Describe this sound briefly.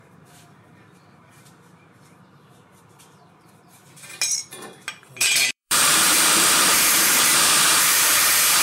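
Angle grinder with a thin cut-off disc cutting notches into a steel tube.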